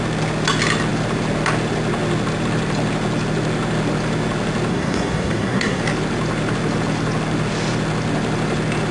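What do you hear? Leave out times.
Oxyhydrogen (HHO) torch flame hissing steadily as it heats a small metal part.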